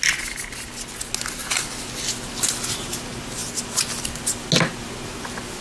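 Handling of a plastic Play-Doh tub and plastic playset pieces on a wooden table: scattered light clicks and taps, with one louder knock about four and a half seconds in.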